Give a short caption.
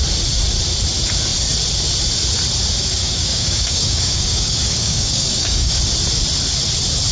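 Wind rumbling on the microphone, with leaves rustling and a handful of sharp snaps as ripe red chili peppers are picked off the plants by gloved hands.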